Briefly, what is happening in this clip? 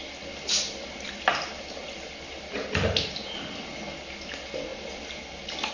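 Handheld shower head lying in a stainless steel bathtub, its spray running steadily against the metal side of the tub, with a few brief sharp sounds standing out.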